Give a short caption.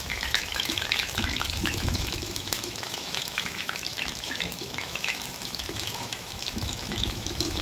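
Corn pakoras deep-frying in hot oil in an iron kadhai: a continuous crackling sizzle of many small pops. A wire-mesh skimmer stirs and turns them in the oil.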